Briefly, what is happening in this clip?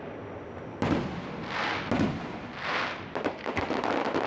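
Aerial fireworks shells bursting in an irregular series of sharp bangs, each trailing off in a rolling echo.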